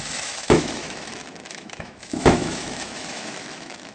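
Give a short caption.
Consumer ground fireworks going off: a hissing spray of sparks broken by many sharp, irregular pops and crackles.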